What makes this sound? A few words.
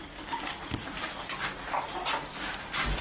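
puppy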